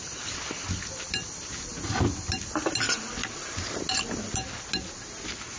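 Metal spoon clinking and scraping against a cut-glass bowl while tossing a chopped cucumber, tomato and onion salad: a string of sharp, irregular clinks, the loudest near the end.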